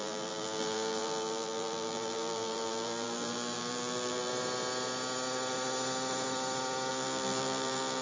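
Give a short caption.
Motorcycle engine running under the rider, its pitch climbing as it accelerates and dropping as it eases off, several times over, with a steady rush of wind.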